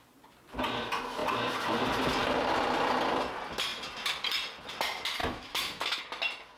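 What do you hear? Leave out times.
A light sheet-metal-housed wood lathe starting up at its slowest speed, about 980 RPM, with a large square block of blue stain pine mounted.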